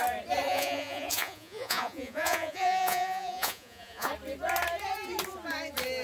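A group of people singing together while clapping their hands to a steady beat, with claps about every half second.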